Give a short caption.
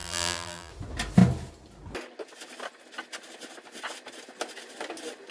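Plastic shopping bags rustling as groceries are pulled out and set down on a table, with many light knocks and clicks.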